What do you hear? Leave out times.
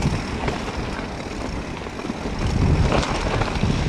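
Mountain bike being ridden over rough ground: wind buffets the camera's microphone as the bike rattles and clatters.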